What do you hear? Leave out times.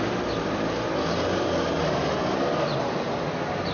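A line of Trabants crawling past at low revs, several of their two-stroke twin-cylinder engines running at once and overlapping, with pitch wavering as the cars creep forward.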